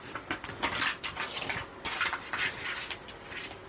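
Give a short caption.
Plastic DVD cases and paper inserts being handled: soft rustling with several separate sharp clicks and taps.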